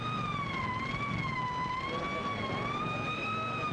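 Siren wailing, its pitch wavering gently up and down about once a second, over a steady low noise.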